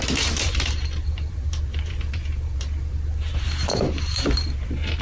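Small metal tag on a cat's collar jingling in short clinking bursts as the cat rolls and squirms on its back, at the start and again around three and a half seconds in. A low steady hum runs underneath.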